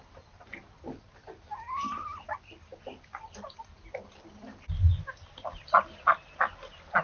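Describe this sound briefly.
Farmyard fowl calling.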